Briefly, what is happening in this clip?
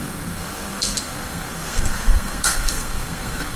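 Small metal screws and nuts clicking against a plastic robot-kit gearbox as they are fitted and turned by hand: scattered light clicks.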